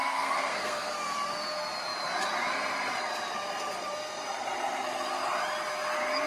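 Electric drive motors and gearboxes of radio-controlled model machines whining, several tones at once, each rising and falling in pitch over a second or two as the models speed up and slow down.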